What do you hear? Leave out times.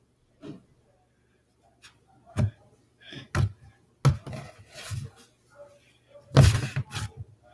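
Red slime being pressed, squeezed and kneaded by hand on a tabletop, giving irregular clicks and squelches.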